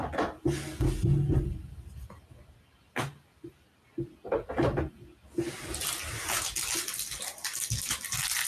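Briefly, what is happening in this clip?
Paper trading cards and their packaging handled by hand: long stretches of rustling and crinkling as a new stack is opened and cards slide against each other. There are sharp clicks and a few low thumps of the cards and hands against the table.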